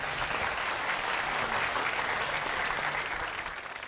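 Studio audience applauding, starting suddenly and holding steady before easing off near the end.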